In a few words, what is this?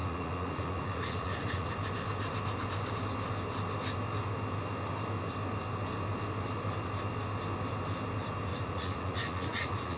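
paintbrush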